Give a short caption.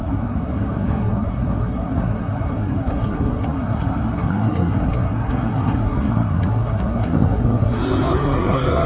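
Steady road and engine noise heard inside a moving car's cabin.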